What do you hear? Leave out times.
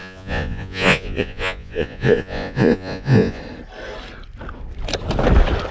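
A man panting and grunting with effort while lifting a heavy landing net with a big fish in it, with sharp knocks and scrapes of the net pole and gear against the boat.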